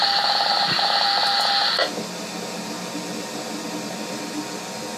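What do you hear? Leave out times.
Old film soundtrack played through a TV speaker.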